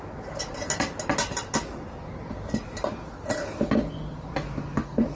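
Stainless steel paint-pouring cup clinking and knocking as it is handled: a string of irregular light metallic knocks.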